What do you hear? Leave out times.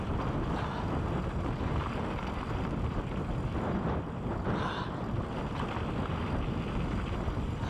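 Wind rushing over the microphone together with the steady rumble and rattle of mountain bike tyres and frame running fast down a rocky dirt trail.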